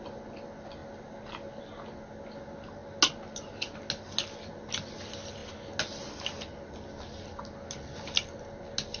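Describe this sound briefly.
Close-miked chewing of tteokbokki rice cakes and ramen noodles.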